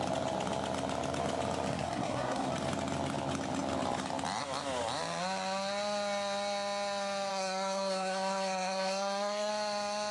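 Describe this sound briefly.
Two-stroke gas chainsaw running while carving a log.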